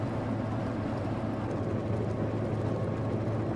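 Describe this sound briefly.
Claas Jaguar SF80 self-propelled forage harvester running under load while chopping maize, with a tractor pulling a forage wagon alongside.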